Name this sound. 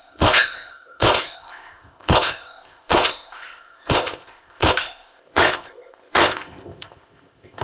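pistol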